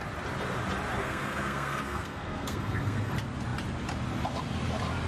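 Street ambience: a steady low rumble of road traffic, with a few sharp clicks of a metal spatula against a flat griddle pan from about halfway through.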